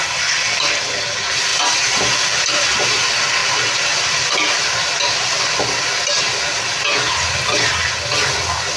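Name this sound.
stir-fry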